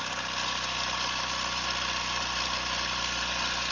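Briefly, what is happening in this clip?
Small single-cylinder engine fitted with a GEET fuel processor and fed on propane, running steadily at about 3,700 rpm.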